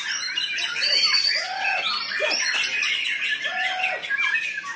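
Several caged white-rumped shamas singing at once: a dense tangle of rapid chirps and trills, with a few low, arching whistled notes mixed in.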